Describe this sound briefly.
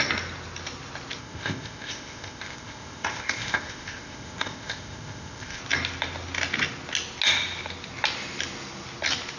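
Scattered metallic clinks, taps and light knocks of engine parts being handled and fitted by hand at the timing-chain end of a Polaris Sportsman 500 engine.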